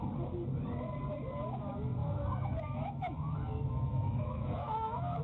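Several people's high, wavering voices, squeals and shrieks that slide up and down in pitch, over a steady low hum, picked up by a security camera's microphone.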